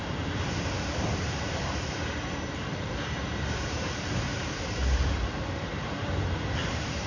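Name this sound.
factory machinery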